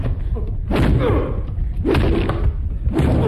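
Heavy thuds repeating about once a second, each trailed by a short falling sound, heard on the recording of a death metal album track.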